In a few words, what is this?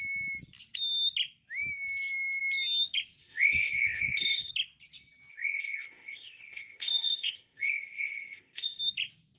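prinia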